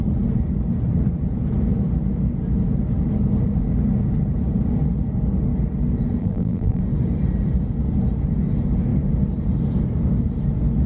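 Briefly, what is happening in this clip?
Shinkansen bullet train running at high speed, heard from inside the passenger cabin: a steady, unbroken low rumble.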